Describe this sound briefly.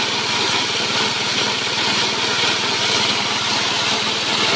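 Small single-cylinder petrol engine running steadily at speed, belt-driving a JG 125 multifunction chopper-grinder as it grinds feed, a continuous loud engine and machine noise.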